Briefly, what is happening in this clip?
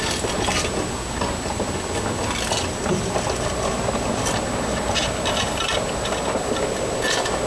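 Model train, a diesel locomotive pulling a log flatcar, running along the layout track: a faint low motor hum with irregular light clicks and ticks as the wheels pass over rail joints and points.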